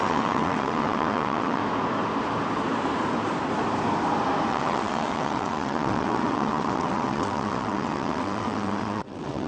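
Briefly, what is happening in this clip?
Steady road traffic noise with a low, even hum underneath.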